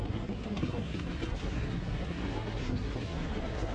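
Heavy wind buffeting the microphone over the rush and splash of water along the hull of a Farr 280 sportsboat under sail.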